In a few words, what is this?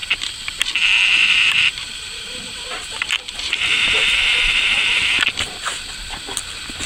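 dog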